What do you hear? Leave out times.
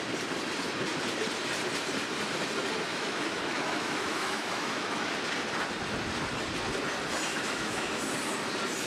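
Freight train cars (covered hoppers and tank cars) rolling past at close range: a steady rumble of wheels on rail with clicking over the joints.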